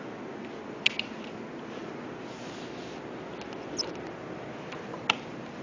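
Glass patio door being unlatched and opened: a few sharp clicks and knocks from the handle and frame over a steady hiss, the loudest about five seconds in.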